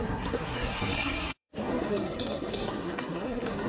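Steady rushing noise of river water and wind on the microphone, broken by a short dropout to silence about one and a half seconds in, then a few faint clicks as a spinning reel is handled.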